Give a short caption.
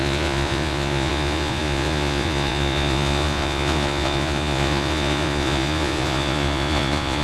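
Rotax 912ULS four-cylinder boxer engine and propeller of an ultralight running steadily at low power while taxiing on grass, heard from inside the cockpit.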